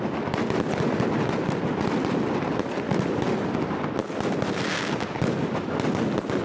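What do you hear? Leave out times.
Mascletà firecrackers and salute shells going off in a loud, dense, unbroken barrage, bangs too rapid to count.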